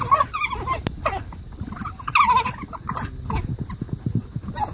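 African painted dogs giving short, high-pitched whining squeals and twittering calls in bouts, the loudest about two and a half seconds in, as they squabble over food at a fresh wildebeest calf kill.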